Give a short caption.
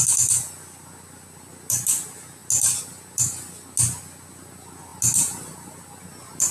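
Computer keyboard and mouse clicking in irregular strokes: a few quick runs of two or three clicks early.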